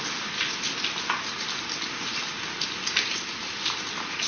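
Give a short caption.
Steady rain, with individual drops landing at irregular moments throughout.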